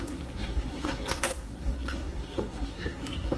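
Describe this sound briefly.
Close-miked eating of saucy black bean noodles: wet slurping and chewing, with chopsticks and a spoon clinking against a glass bowl.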